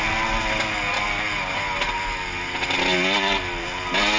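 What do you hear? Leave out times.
2006 Suzuki RM125's two-stroke engine revving hard and backing off over and over, its pitch climbing and falling again and again as the throttle opens and closes on a fast trail ride.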